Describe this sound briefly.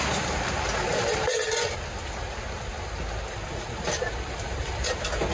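Steady hiss of rain falling.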